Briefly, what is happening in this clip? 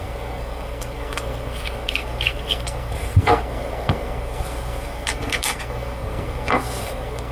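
Scattered small clicks and taps of a tiny camera circuit board, a 3D-printed plastic mount and small screws being handled and fitted together, with a small screwdriver working a screw.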